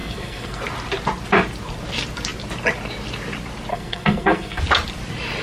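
Close-up eating sounds of a mouthful of sauced ramen noodles: scattered wet smacks and short slurps, with a quick cluster of them about four seconds in.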